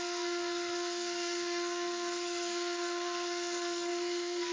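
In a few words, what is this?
polisher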